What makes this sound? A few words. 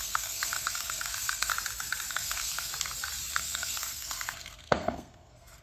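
spray paint can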